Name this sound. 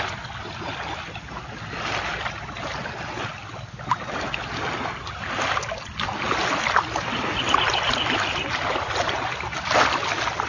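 boat water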